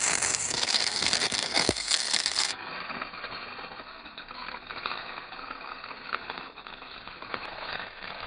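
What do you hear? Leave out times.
Wire-feed (MIG) welding arc crackling steadily as a bead is run on steel tube.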